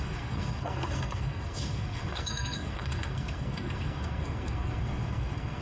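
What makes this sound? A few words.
metal parts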